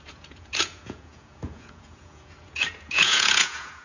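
A few light clicks and knocks of tools being handled, then about three seconds in a loud burst of under a second from a cordless power ratchet turning a bus wheel-hub nut through a Tite-Reach extension wrench.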